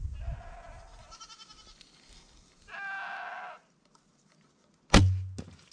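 Goats bleating twice, then a recurve bow shot about five seconds in: a sharp snap of the string with a short low thump, followed half a second later by a smaller knock.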